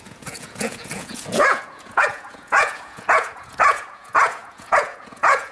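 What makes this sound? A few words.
dog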